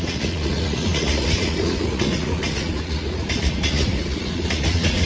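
Freight train wagons rolling past: a steady rumble of wheels on rail, with repeated sharp clacks as the wheels pass over rail joints.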